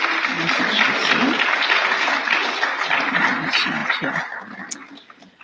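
Audience applauding, steady at first and dying away about three and a half to four and a half seconds in.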